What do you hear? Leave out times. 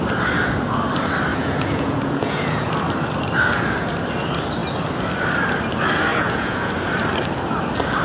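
Wild birds calling in woodland.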